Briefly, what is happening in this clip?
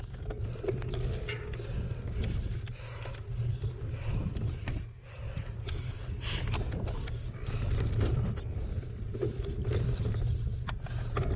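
A mountain bike ridden hard over a dry, rough dirt trail: steady rumble of tyres and wind on the handlebar-mounted microphone, with frequent sharp clicks, rattles and knocks as the bike takes the bumps.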